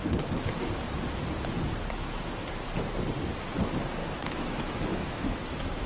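Steady rain falling on a tent in a thunderstorm: an even hiss dotted with scattered sharper drop ticks, over a low rumble of thunder.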